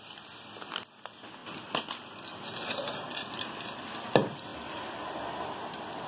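Hot melted animal fat sizzling and crackling in a pot, foaming after baking soda is added: a steady hiss with scattered pops. A single sharp click about four seconds in.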